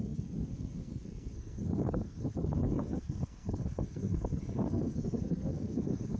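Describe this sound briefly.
Rustling, buffeting noise on a phone's microphone from wind and from the phone being handled close up.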